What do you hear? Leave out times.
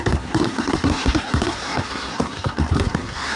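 Fireworks display.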